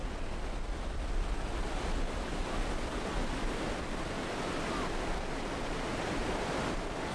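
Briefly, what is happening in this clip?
A-10 Thunderbolt II's twin turbofan engines passing overhead: loud, steady rushing jet noise.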